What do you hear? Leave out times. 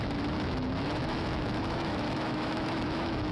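Onboard sound of a dirt modified race car's engine running hard at speed, very loud. Its note climbs as it accelerates and drops back as it lifts, a few times over.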